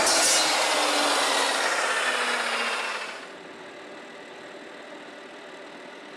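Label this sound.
chop saw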